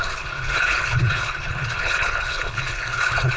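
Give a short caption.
Fast white water of a river rapid rushing and splashing close up.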